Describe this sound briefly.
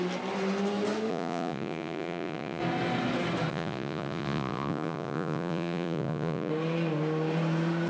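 Historic rally car engines revving hard, the pitch climbing and dropping again and again through gear changes and corners, with some tyre squeal.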